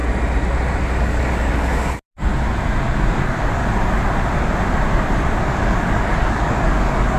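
Steady road and tyre noise inside a moving car, an even rush. It drops out completely twice for a moment, right at the start and about two seconds in, and is fuller after the second gap.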